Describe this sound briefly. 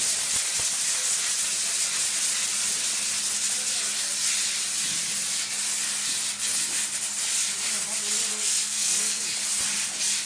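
Bottle sticker-labeling line running: a continuous loud hiss-like machine noise over a steady hum, with frequent small clicks and rattles.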